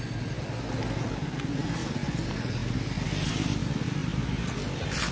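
Steady low hum of an engine running, swelling a little in the middle, with a couple of brief scratchy noises over it midway and near the end.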